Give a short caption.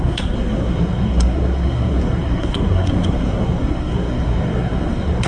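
Scattered sharp clicks and taps of hand tools against the plastic hose fittings and connectors in a car's engine bay.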